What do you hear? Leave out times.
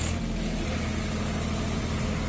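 Swaraj 744 4x4 tractor's three-cylinder diesel engine running steadily under load while pulling an implement through soft, wet sand.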